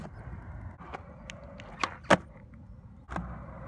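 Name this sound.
skateboard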